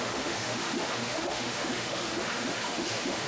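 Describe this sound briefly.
Aquarium aeration bubbling: a continuous stream of air bubbles gurgling in quick irregular blips, over a low steady hum.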